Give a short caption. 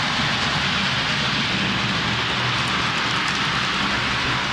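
H0-scale model trains running on the layout's track: a steady rushing hiss of wheels on rails and electric motors, with a faint hum underneath.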